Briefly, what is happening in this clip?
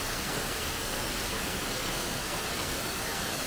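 Artificial rockwork waterfall: steady rush of falling water.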